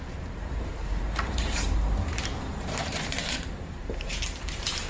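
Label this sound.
packet handling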